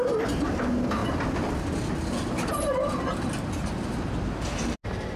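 Vintage PCC streetcar rolling past on its rails: a steady rumble with scattered clacks of the wheels over the track.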